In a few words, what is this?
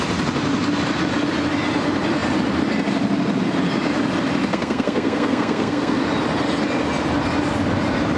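freight train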